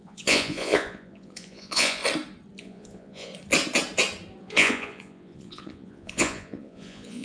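A person sucking cooked snails out of their shells: a run of sharp, loud slurps, about five in all, with quieter mouth and chewing noises between them.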